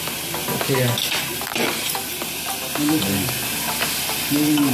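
Thin beef slices sizzling steadily in a hot tabletop grill pan while being turned with chopsticks, with one sharp tap about two seconds in.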